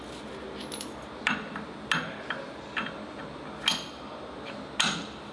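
About six sharp metallic clacks, spaced irregularly, each with a short ring: metal knocking on metal as the PCD tooling plates on the grinding head of a Concrete Genie concrete floor grinder are handled and fitted.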